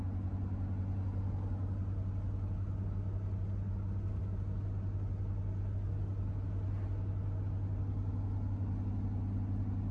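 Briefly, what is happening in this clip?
Datsun 280Z's swapped-in Nissan RB straight-six engine droning steadily at about 1,900 rpm while cruising near 50 mph, heard from inside the cabin with road noise.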